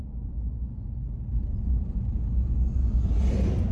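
Steady low road rumble of a car being driven, heard from inside the cabin, with an oncoming vehicle swelling into a whoosh as it passes about three and a half seconds in.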